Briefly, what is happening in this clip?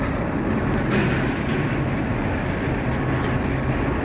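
Car repair workshop background noise: a steady low machine hum under an even noise, with a few faint clicks and faint distant voices.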